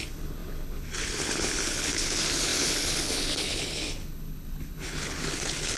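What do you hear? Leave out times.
A brush drawn slowly through a long, thick beard close to the microphone.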